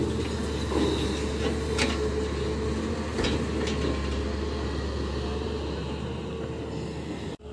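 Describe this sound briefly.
Hyundai crawler excavator's diesel engine running steadily under working load, its hydraulics swinging the boom, with several knocks and clatters as the bucket works over the tipper truck.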